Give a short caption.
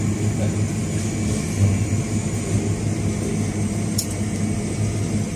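Steady low hum of a shop's machinery, as from refrigerated display counters and ventilation, over a background hiss, with a few faint clicks.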